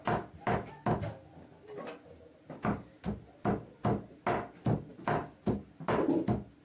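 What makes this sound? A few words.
cleaver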